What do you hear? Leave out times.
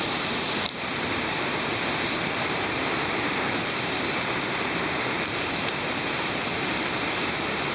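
Whitewater rapid rushing: a loud, steady roar of churning river water, broken by a few brief clicks.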